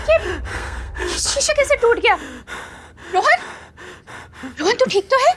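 A person gasping and letting out a string of short, falling cries of distress, about one a second.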